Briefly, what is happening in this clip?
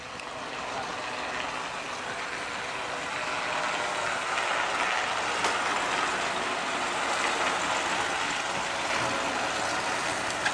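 Robinson R22 Beta light helicopter in flight, its four-cylinder piston engine and two-blade rotor running steadily.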